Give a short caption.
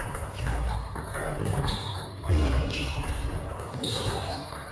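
Table tennis balls clicking off bats and bouncing on tables in quick, irregular rallies, with a few louder thumps along the way.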